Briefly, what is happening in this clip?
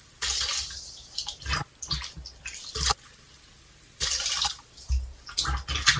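A wet sponge being squeezed and swished by hand in water in a sink basin: irregular splashing, squelching and dripping.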